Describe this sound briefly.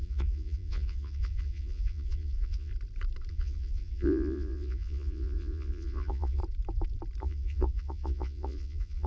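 Underwater sound: a steady low rumble of water moving against the camera.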